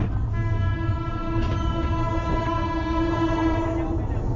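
Locomotive horn blowing one long, steady note, becoming louder about four and a half seconds in.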